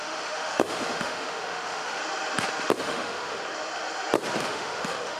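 Firecrackers going off, about five or six sharp bangs spread irregularly over the steady noise of a crowd.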